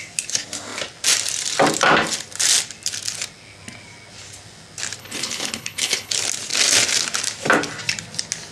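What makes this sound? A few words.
plastic bag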